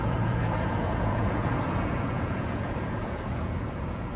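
Street traffic: a car passing on the road. It is loudest in the first second and a half, then fades.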